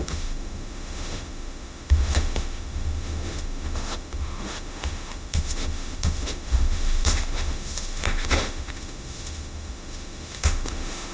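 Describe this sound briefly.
Paper stickers being peeled from their sheet and pressed onto a journal page, with paper rustling and scattered sharp taps and clicks.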